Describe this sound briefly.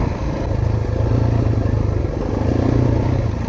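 Single-cylinder four-stroke dirt bike engine running steadily while being ridden, with mild rises and falls in throttle.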